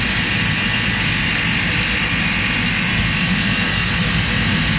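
Steady mechanical drone of a Bitzer cold-storage refrigeration condensing unit running: a low rumble with faint steady higher tones over it.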